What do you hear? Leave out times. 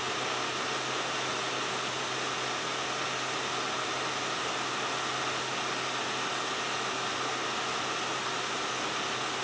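A 1997 Land Rover Discovery's petrol engine idling steadily, fast and noisy, just after starting off the key.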